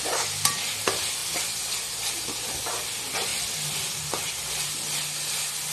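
Minced meat (kheema) sizzling in oil in a wok while a metal spatula stirs and scrapes through it, with scattered light clicks of the spatula on the pan. Its water has cooked off and the oil is starting to show, the sign that the kheema has fried through.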